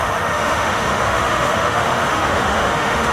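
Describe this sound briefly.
A Class 43 HST power car's diesel engine working under power as the train pulls away.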